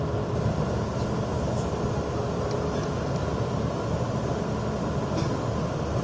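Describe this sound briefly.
Steady low rumble of the stern paddle-wheel cruise boat Michigan running under way, heard from its open deck.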